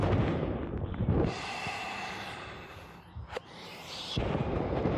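Hard breathing and rustling from a person doing repeated crunch reps, swelling twice in time with the reps, with a few short thumps as the body and yoga block move on the ground.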